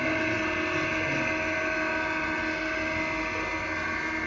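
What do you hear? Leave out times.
Brown & Sharpe 618 Micromaster surface grinder running: the spindle motor and grinding wheel give a steady, even whine of several pitches.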